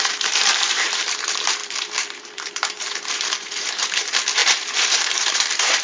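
A package of brake pad hardware clips being opened and handled, with irregular crinkling throughout.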